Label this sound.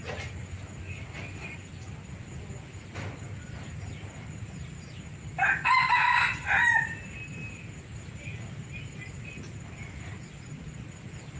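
junglefowl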